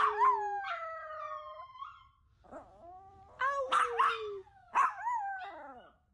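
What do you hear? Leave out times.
Yorkshire terrier howling in three long drawn-out howls, each opening with sharp yips.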